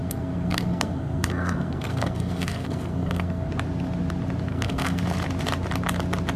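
Small plastic bags of diamond painting drills crinkling and clicking as they are handled, in scattered light bursts that are busiest about four and a half to five and a half seconds in. A faint steady hum runs underneath.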